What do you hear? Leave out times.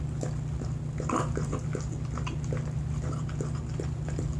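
A dog licking pudding out of a glass bowl: faint wet lapping with many small clicks, over a steady low hum.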